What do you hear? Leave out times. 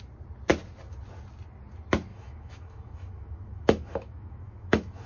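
Knapping strikes on a hornstone biface.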